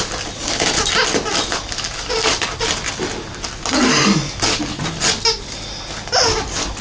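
A dog tearing and rustling gift wrapping paper with its mouth and paws, in a run of crinkly rips, with one louder short sound about three and a half seconds in.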